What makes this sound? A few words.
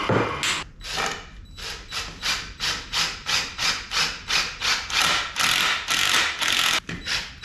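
impact driver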